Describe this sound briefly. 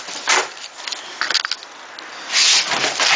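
Bull terrier's paws and claws scuffling and pattering on artificial-turf carpet as it dashes and spins in wild play, in irregular clicks and scrapes.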